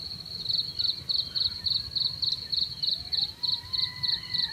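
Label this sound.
insect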